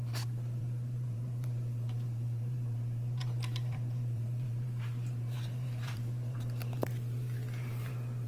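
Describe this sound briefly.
Montgomery Ward Evergo ceiling fan running, its motor giving a steady low hum, with a few faint clicks over it.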